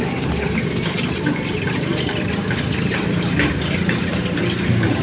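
Water lapping against a floating wooden platform, with faint scattered clicks.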